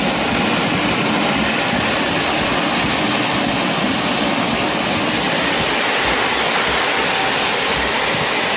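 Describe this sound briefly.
Ride-on miniature Class 31 locomotive and its driving car running along the miniature railway track: a steady rumble and rattle of wheels on rail, with occasional louder clicks.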